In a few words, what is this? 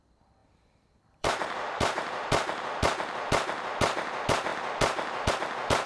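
pistol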